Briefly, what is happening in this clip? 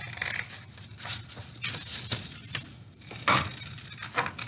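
Scissors cutting through folded white paper: a run of quiet snips.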